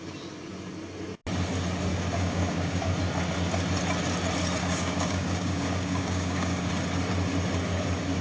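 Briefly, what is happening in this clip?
Kubota rice combine harvester's engine running steadily while harvesting.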